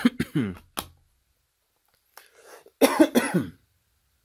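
A man coughing in two short bouts, a quick run of coughs just after the start and a few more about three seconds in.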